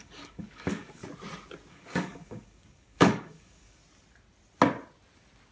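Handling noise as a skinned rabbit carcass is worked over a plastic tub on a wooden table: a few short knocks and scuffs, the two loudest sharp knocks about three and four and a half seconds in.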